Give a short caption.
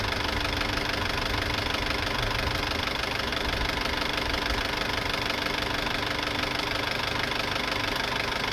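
Mitsubishi J53's 4DR6 four-cylinder direct-injected turbo diesel idling steadily.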